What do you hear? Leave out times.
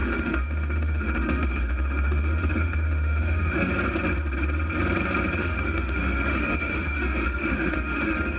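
Polaris RZR 800 side-by-side's twin-cylinder engine running steadily under way, with a constant low rumble.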